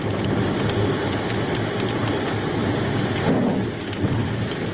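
Heavy rain hitting a storm-chase vehicle, an even hiss with scattered sharp ticks of drops over a steady low hum.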